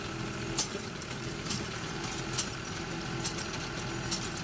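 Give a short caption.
Tractor engine running steadily while driving a small square hay baler, with frequent sharp clicks and rattles from the baler's mechanism.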